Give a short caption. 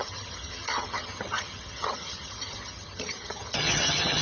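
A metal spoon scrapes and clicks against an iron wok as curry is stirred over a light sizzle.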